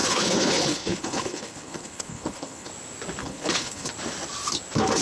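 Packaging being handled: a rustling scrape about a second long at the start, scattered light clicks, and a short, louder scrape near the end.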